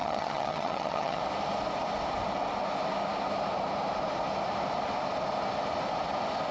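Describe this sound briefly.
A steady mechanical drone with a hissing rush over it.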